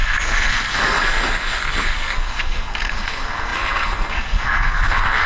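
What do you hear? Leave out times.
Snowboard sliding and scraping over snow, with wind rumbling on the GoPro's microphone.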